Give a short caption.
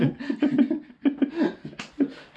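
A man laughing, with a few short bits of talk mixed in.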